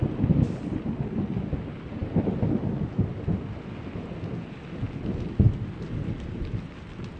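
Thunder rolling loudly at first and dying away over several seconds, with another short boom about five and a half seconds in, over the steady hiss of rain.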